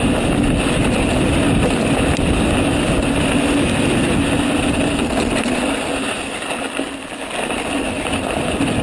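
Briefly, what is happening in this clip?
Ibis Mojo HD mountain bike rolling down a loose dirt and gravel trail: a steady rumble of tyres over the dirt and the bike rattling, rising and falling with the terrain.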